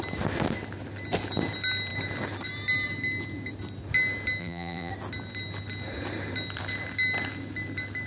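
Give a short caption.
A small goat close by, with faint bleats, a few sharp clicks and a light ringing tinkle.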